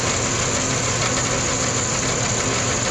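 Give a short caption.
Small horizontal metal-cutting bandsaw running steadily, its blade cutting through a short piece of round metal bar clamped in the vise.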